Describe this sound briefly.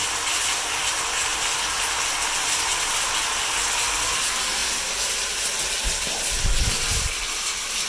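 Bacon sizzling and spitting in a frying pan, a steady crackling hiss.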